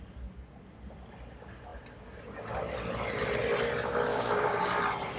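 A motor vehicle passing close by: a steady engine hum that swells about two and a half seconds in and eases off near the end, over the low rumble of the ride.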